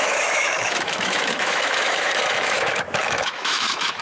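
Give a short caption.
A Tomica toy car-carrier truck's plastic wheels roll over loose pebbles, making a dense crunching rattle.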